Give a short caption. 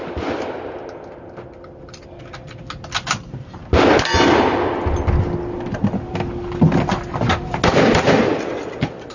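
Gunshots from a rifle and handguns hitting steel silhouette targets, each hit answered by a ringing clang of the steel. The shots come in four quick runs with pauses between them.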